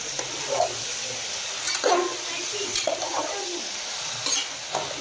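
Metal spatula scraping and stirring marinated chicken pieces in an aluminium pot, with several short scrapes over a steady sizzle as the chicken begins to fry.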